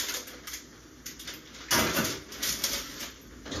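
Light clicks and clatter from a kitchen oven as a tray is put inside, with a louder knock about two seconds in and a low thud near the end.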